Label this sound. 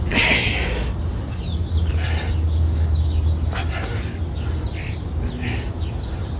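breathing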